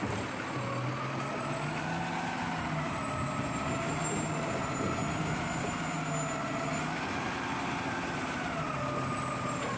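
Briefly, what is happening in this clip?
McNeilus front-loader garbage truck running, its engine revving as the hydraulic fork arms lift a front-load dumpster up over the cab.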